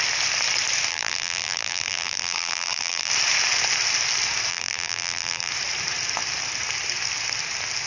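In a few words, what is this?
frying food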